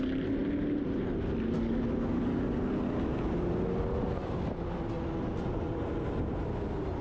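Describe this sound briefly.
Sand rail engine running hard over the dunes, its revs rising and falling again and again, under a constant rush of noise.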